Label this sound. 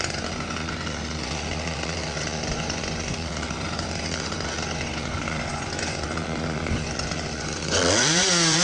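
chainsaw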